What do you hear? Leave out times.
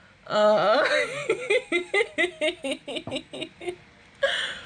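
A woman laughing.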